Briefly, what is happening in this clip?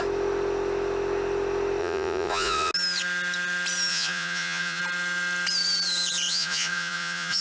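Pneumatic air ratchet running bolts in: a wavering whine that settles into a steadier, lower tone.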